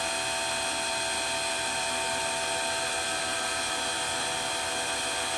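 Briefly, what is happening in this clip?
Citizen B12 CNC Swiss-type lathe running its main spindle at speed with the synchronized rotary guide bushing turning: a steady whine of many held tones over a mechanical hum.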